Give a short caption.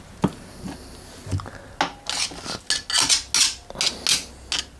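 Tools clicking and scraping against the shredder's metal cutters as sticky goo is picked off, in short irregular bursts.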